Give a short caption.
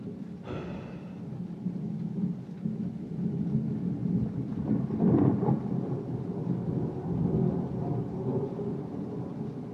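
Heavy rain with rolling thunder.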